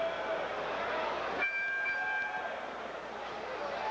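Arena crowd noise from a boxing audience. About one and a half seconds in, the crowd noise drops away and the round signal sounds as two steady high tones lasting about a second, marking the start of the next round.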